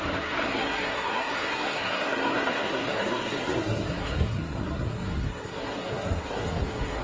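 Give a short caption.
Airbus A380's four jet engines running as the airliner rolls along the runway: a loud, steady rush of jet noise with uneven low rumbles.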